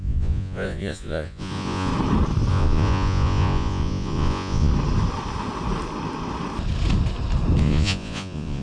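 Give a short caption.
Wind buffeting the microphone, a low rumble that runs throughout.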